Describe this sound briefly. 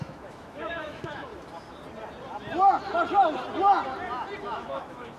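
Men's voices shouting and calling out across a football pitch.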